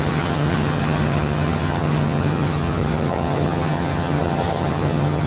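São Paulo Metro Frota P train approaching along an elevated viaduct, its steady running hum rising out of a constant city traffic rumble.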